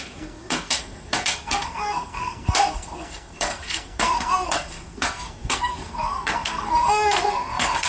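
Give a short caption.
A metal spoon tapping and scraping chopped vegetables off a serving tray into a stainless steel pot: a quick, uneven run of sharp clicks and knocks.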